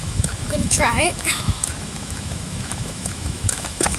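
Skateboard wheels rolling over pavement: a steady low rumble with occasional clacks as the wheels cross joints and cracks.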